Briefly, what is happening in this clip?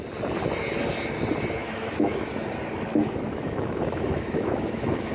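Steady machinery noise across an open construction site.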